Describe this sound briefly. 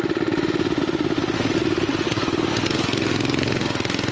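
Coleman BT200X mini bike's single-cylinder engine running steadily as the bike is ridden over river gravel, heard from the rider's seat.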